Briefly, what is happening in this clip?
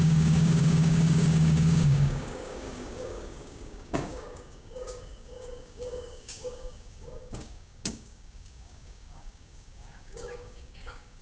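Lamborghini engine with a newly fitted aftermarket exhaust, idling steadily.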